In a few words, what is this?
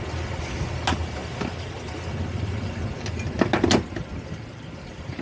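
boat engine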